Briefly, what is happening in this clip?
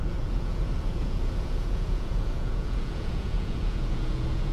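Car interior road noise while driving on a wet road: the engine running and tyres on wet pavement, a steady loud rumble.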